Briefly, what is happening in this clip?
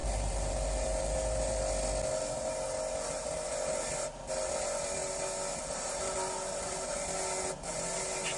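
Abrasive rubbing and scraping of hand or power-tool work, chopped into many short pieces with abrupt breaks between them.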